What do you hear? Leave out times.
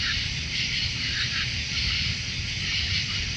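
A steady chorus of night insects, a dense high chirring made of many rapid short pulses, over a low steady hum.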